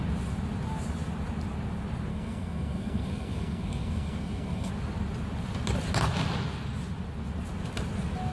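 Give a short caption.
Aikido breakfalls.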